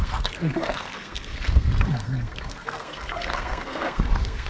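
Shallow water splashing and trickling, with three low rumbling thumps.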